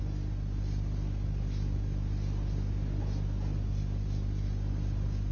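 A steady low electrical hum with a buzzy edge, cutting off abruptly near the end.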